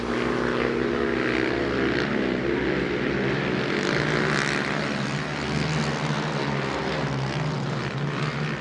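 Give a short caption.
Two speedway racing quads (ATVs) at racing speed on a dirt oval, their engines revving. The engine note rises and falls again and again as they accelerate and ease off.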